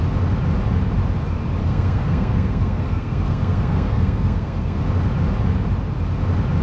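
Yanmar TF85 single-cylinder diesel engine of a two-wheel hand tractor running steadily under load while it drags a leveling harrow through flooded paddy mud.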